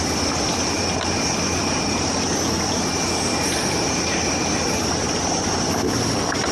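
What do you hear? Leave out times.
Steady high-pitched drone of forest insects.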